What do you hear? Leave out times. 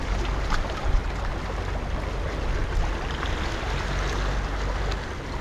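Small waves washing and splashing against jetty boulders.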